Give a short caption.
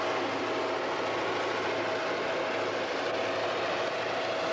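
Model train passing.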